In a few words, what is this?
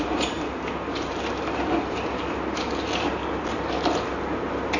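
citrus juicer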